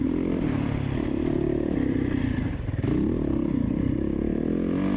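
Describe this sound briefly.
Yamaha dirt bike engine being ridden hard, its revs rising and falling again and again with throttle and gear changes, and short clattering knocks from the bike over the rough trail.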